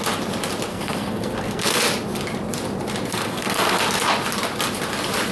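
Foil pouch of freeze-dried astronaut ice cream being torn open and handled, crinkling in irregular rustles, loudest about one and a half seconds in and again around three and a half seconds in.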